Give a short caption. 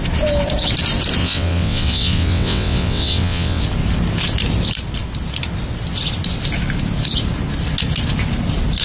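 A toothbrush scrubbing inside a motorcycle carburetor's bore.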